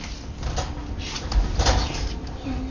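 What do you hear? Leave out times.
Handling noise from a handheld camera: a string of irregular knocks and clicks with rubbing in between as it is moved about.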